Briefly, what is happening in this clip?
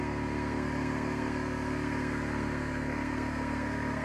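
Small boat's petrol outboard motor running steadily at constant throttle, having just been opened up.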